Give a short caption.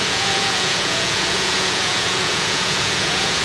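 A steady, even rushing noise, with a faint voice underneath at times.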